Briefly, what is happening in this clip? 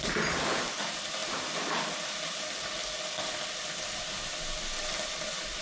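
Leek frying in coconut fat in a pot, a steady sizzle with a few short louder crackles now and then.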